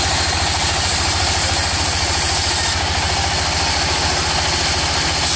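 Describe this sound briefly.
Sawmill band saw running steadily while a wooden slab is fed through the blade to cut boards, with a constant low hum under the cutting noise.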